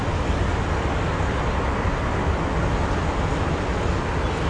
Soundscapes > Urban
AMBTraf-Zh6 Skyline, afternoon, highway, avenue, cars pass by, city rumble FILI URPRU
Ambiência. Skyline, tarde, avenida, carros passando, ruído da cidade, motos, urbano. Gravado no Aleixo, Manaus, Amazonas, Amazônia, Brasil. Gravação parte da Sonoteca Uirapuru. Em stereo, gravado com Zoom H6. // Sonoteca Uirapuru Ao utilizar o arquivo, fazer referência à Sonoteca Uirapuru Autora: Beatriz Filizola Ano: 2025 Apoio: UFF, CNPq. -- Ambience. Skyline, afternoon, highway, avenue, cars pass by, motorcycles, city rumble. Recorded at Aleixo, Manaus, Amazonas, Amazônia, Brazil. This recording is part of Sonoteca Uirapuru. Stereo, recorded with the Zoom H6. // Sonoteca Uirapuru When using this file, make sure to reference Sonoteca Uirapuru Author: Beatriz Filizola Year: 2025 This project is supported by UFF and CNPq.
vehicles, honk, car, bus, birds, field-recording, brazil, ambience, rumble, city, soundscape, general-noise, traffic